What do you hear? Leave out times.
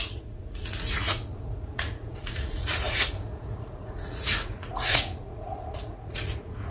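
Kitchen handling noises during food preparation: about a dozen short, irregular rustling and scraping sounds over a faint steady hum.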